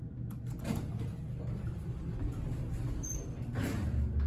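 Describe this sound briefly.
Passenger elevator with stainless-steel sliding doors: the doors slide.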